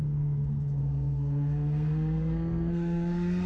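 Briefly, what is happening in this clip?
Honda H22A 2.2-litre four-cylinder engine of a Honda Accord under hard acceleration at high revs.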